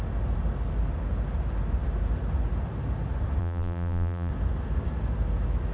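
Steady low rumble of road and engine noise inside a moving vehicle's cabin on a highway.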